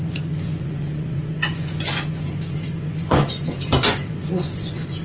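A spoon clinking and knocking against a dish, several separate clinks with the loudest about two-thirds of the way through. A steady low hum runs underneath.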